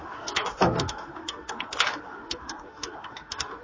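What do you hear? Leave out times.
Ratchet socket wrench clicking in quick irregular runs while turning the bolts of a crane boom base pin lock cylinder during its removal, with several louder metal knocks.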